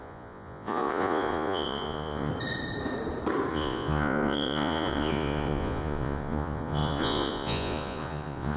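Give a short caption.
Squash rally on a wooden court.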